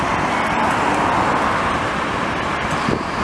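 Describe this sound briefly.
City road traffic.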